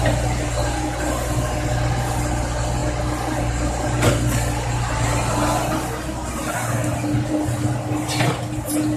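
Komatsu PC70 excavator's diesel engine running steadily while the machine digs and swings, with a low drone that lightens about six seconds in. A sharp knock sounds near the middle and another near the end.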